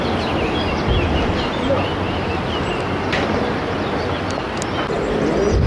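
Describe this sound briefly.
Outdoor ambience of small birds chirping again and again over a steady background rush, with a few sharp clicks.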